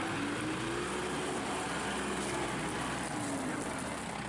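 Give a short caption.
Kubota M6060 tractor's four-cylinder diesel engine running as the tractor is driven about, its engine speed rising and falling several times.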